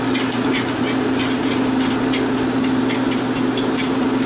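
Light, irregular ticking from a metal pot of melting, caramelising sugar being stirred with a spatula, over a steady low hum.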